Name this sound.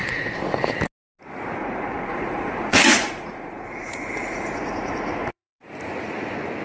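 air gun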